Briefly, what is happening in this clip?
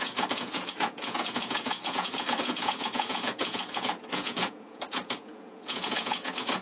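Clover 747TF Hangul portable typewriter being typed on fast: a rapid clatter of typebar strikes, broken by several short pauses.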